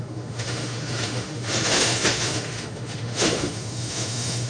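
Plastic shopping bags rustling and crinkling as hands rummage through them, with louder crinkles about two seconds in and again a little later.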